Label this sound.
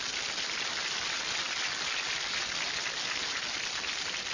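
crackling noise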